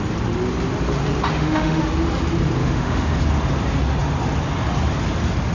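Road traffic: a motor vehicle going past, its engine tone rising and then slowly falling over a steady low rumble.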